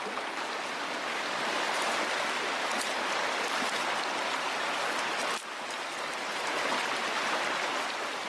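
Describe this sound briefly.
Mountain stream rushing over rocks: a loud, steady hiss and splash of flowing water.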